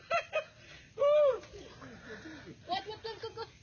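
People's voices: short exclamations, a louder drawn-out call about a second in, and a brief burst of laughter near the end.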